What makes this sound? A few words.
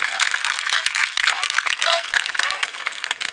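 applause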